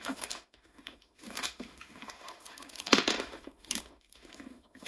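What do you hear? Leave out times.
Slime mixed with beads, charms and glitter being squished, stretched and folded by hand, with irregular sticky crackling and a few sharp clicks.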